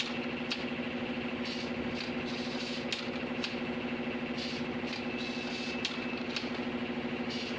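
Wire loop bending machine for seat springs running: a steady hum with repeated sharp clicks, roughly one or two a second, and short hisses between them.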